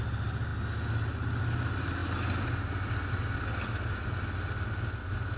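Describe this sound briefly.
Motorcycle engine running steadily while riding at road speed, with road and wind noise.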